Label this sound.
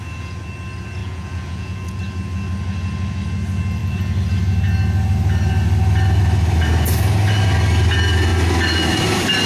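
freight train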